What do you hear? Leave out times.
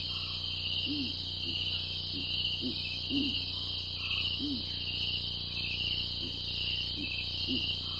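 Dusk or night savanna ambience: a steady chorus of insects such as crickets.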